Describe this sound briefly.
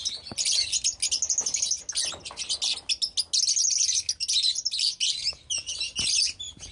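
A flock of lovebirds, mostly Fischer's lovebirds, chattering together in a constant high-pitched twittering.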